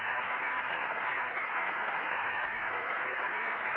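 Studio audience applauding, a steady dense clapping.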